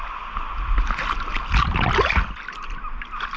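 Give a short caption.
Sea water sloshing and splashing around a spearfisher as he enters the shallows in fins and swims out at the surface.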